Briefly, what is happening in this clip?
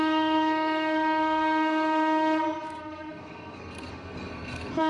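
The Nathan M3 air horn on Pan Am Railways locomotive 352, an unusual-sounding M3, blows the grade-crossing signal: two long blasts, a short one.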